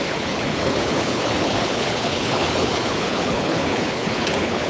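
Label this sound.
ambient noise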